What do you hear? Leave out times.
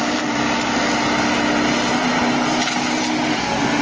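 Volvo EC210 crawler excavator's diesel engine running steadily under load with a constant hydraulic whine, while the bucket digs into a mound of soil and roots with crackling and crushing of wood and brush.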